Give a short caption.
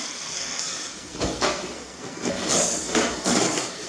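Air hissing out of a deflating balloon.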